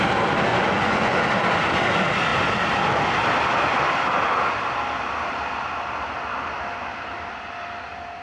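Shin-Keisei electric commuter train running along the track, the steady noise of its wheels on the rails loud at first. After about four and a half seconds it fades away as the train runs off, leaving a faint steady whine.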